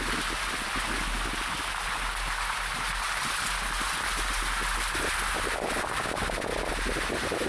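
Wind rushing over the microphone of an action camera mounted outside a Ford Kuga, with the tyres rolling over a wet dirt track. Rapid, irregular crackling builds over the last few seconds.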